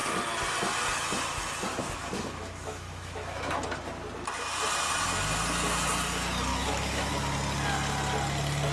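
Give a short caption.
Toyota Land Cruiser FZJ80's inline-six engine crawling the truck over boulders.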